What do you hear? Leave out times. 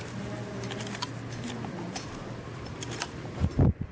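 A steady low hum with faint scattered clicks.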